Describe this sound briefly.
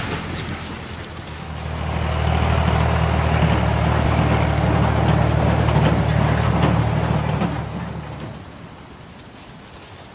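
A machine running with a steady low hum and rattling.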